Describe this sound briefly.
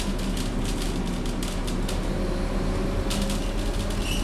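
Scania DC9 five-cylinder diesel engine of a city bus running under way, heard from inside the passenger cabin as a steady low drone. Frequent clicks and rattles from the bus body and fittings run over it.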